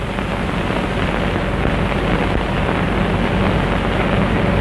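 Steady hiss and crackle of an old film soundtrack, with a low hum underneath and a few sharp clicks, the first two about two and two and a half seconds in.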